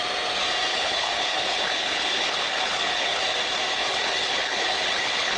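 Panasonic electric hand mixer running at a steady speed with an even motor whine, its beaters whipping instant coffee with sugar and a little hot water in a glass bowl.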